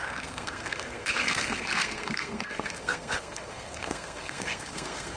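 Seven-week-old puppies playing on the lawn: short puppy sounds mixed with rustling and light knocks, busiest between a half and one and a half seconds in.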